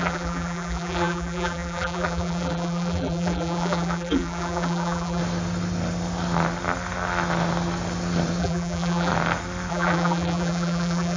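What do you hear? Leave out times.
Ryobi 40V battery string trimmer running steadily at speed, its spinning line humming, with short irregular swishes as it cuts through tall centipede grass.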